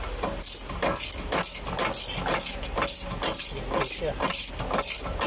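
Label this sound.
ratchet wrench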